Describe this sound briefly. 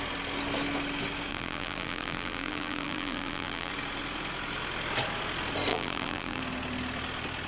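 Farm tractor engine running steadily, starting after a moment of silence.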